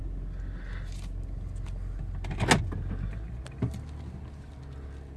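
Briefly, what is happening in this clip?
2006 Lexus GS300's 3.0-litre V6 idling steadily, heard from inside the cabin, with the idle still raised while the engine computer relearns its idle after a battery reset and throttle body cleaning.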